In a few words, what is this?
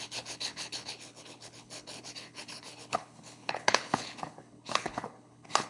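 marker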